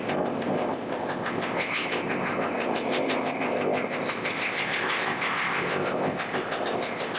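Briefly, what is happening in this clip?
LNER A4 Pacific steam locomotive No. 4498 'Sir Nigel Gresley' approaching under steam, its three-cylinder exhaust beating in a rapid, even rhythm with steam hissing.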